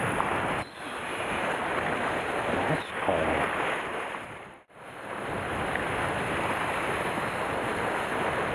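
Sea surf washing over rocks, with wind noise on the microphone: a steady rushing wash. It dips briefly about half a second in and drops out almost to silence for a moment about four and a half seconds in.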